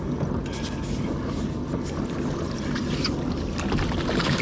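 Wind on the microphone and water lapping at a small boat's hull, with a few faint clicks and knocks from rod and reel handling.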